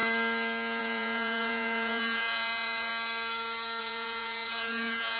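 Milwaukee cordless oscillating multi-tool running at full speed with a steady buzz, its blade trimming the plastic lip of a helmet earmuff cup.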